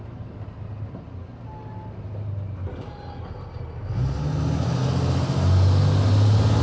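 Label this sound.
bus engine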